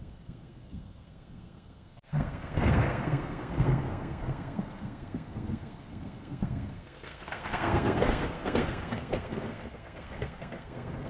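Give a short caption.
Steady rain with repeated rolls of thunder.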